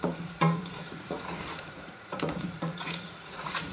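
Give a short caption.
Wooden spatula stirring and scraping potatoes in thick tomato-onion masala in a nonstick wok, with frying sizzle under the strokes.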